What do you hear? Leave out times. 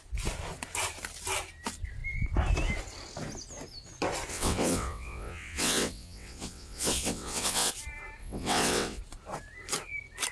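A steel trowel scraping and knocking on stone blocks and wet mortar as the joints of a stone wall are filled and struck: a run of short scrapes and taps with a few longer scrapes. Birds chirp faintly in the background.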